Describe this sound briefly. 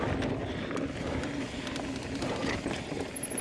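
Mountain bike running fast down a rough trail: a steady freehub ratchet buzz while coasting.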